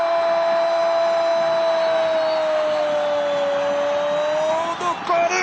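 Football commentator's long drawn-out "goooool" cry announcing a goal, one held note that sags slightly and lifts again before breaking off into excited talk about four and a half seconds in.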